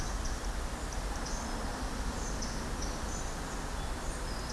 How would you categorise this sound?
Soundscapes > Nature